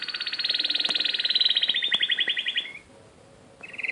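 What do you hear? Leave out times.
Mechanical flapping bird toy giving a rapid, buzzing trill that steps between a few pitches.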